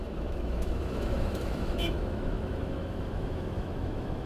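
Steady low rumble of a motor scooter in motion, heard from the rider's position: engine, wind and road noise together. A brief high chirp comes about two seconds in.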